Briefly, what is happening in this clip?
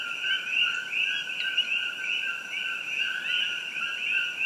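Dense chorus of many coqui frogs calling over one another: a continuous stream of short two-note 'co-kee' calls, with a faint steady high tone beneath.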